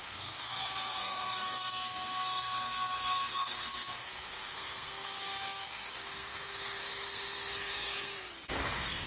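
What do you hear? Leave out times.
Dremel rotary tool with a pink grinding stone whining at high speed as it deburrs the freshly ground sharpening choil on a steel knife blade.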